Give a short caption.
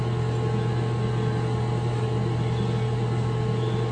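Corded electric hair clippers running with a steady buzz as they trim the hair around the ear.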